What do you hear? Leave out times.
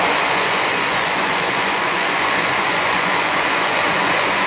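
Sanriku Railway diesel railcar running through a tunnel, heard from inside the car: a loud, steady roar of wheels, engine and rushing air closed in by the tunnel walls. It jumps up sharply as the train enters the tunnel.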